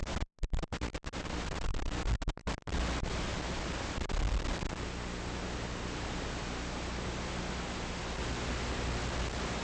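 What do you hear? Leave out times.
Loud, steady static hiss from an analog FPV video receiver's audio channel, recorded by the goggles' DVR with no sound coming from the camera.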